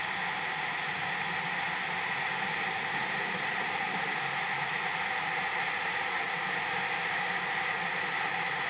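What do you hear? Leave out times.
Steady, unchanging hiss with a hum beneath it, recorded underwater.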